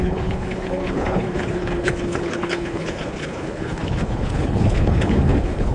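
Wind buffeting the microphone and water rushing past the hull of a small sailing boat moving fast under sail, the rumble swelling near the end. A faint steady hum runs through the first half, with a few light ticks.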